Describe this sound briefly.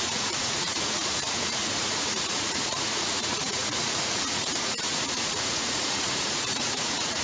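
Floodwater running over a paved path in heavy rain: a steady, even hiss.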